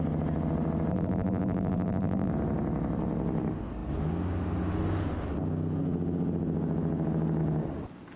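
Diesel semi-truck engine running as the truck drives, heard from the open cab window beside its chrome exhaust stack. The steady engine note dips about three and a half seconds in and climbs again, then cuts off suddenly near the end.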